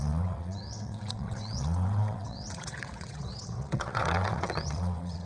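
A short high chirp, rising in pitch each time, repeated one to two times a second over a low steady murmur, with a brief rush of water-like noise about three and a half seconds in.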